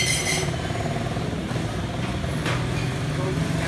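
Steady low rumble of street traffic, with a brief sharp high-pitched sound right at the start.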